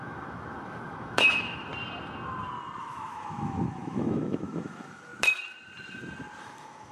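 Two sharp cracks of a bat hitting a baseball, about four seconds apart, each followed by a brief ringing. Under them runs a steady whine that glides down in pitch partway through and then holds at a higher pitch.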